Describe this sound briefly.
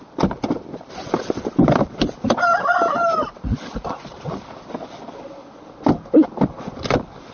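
Plastic interior door trim panel being handled and pressed onto a minivan's sliding door: scattered knocks, taps and clip clicks.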